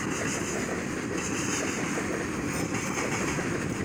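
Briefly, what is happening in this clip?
Freight train of covered hoppers and open hopper cars rolling past, a steady, even rumble of steel wheels on the rails.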